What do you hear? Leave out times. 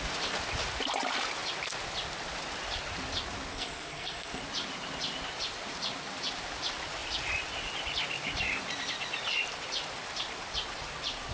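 Hands smoothing and pressing wet clay, soft squelching with a few louder wet slaps.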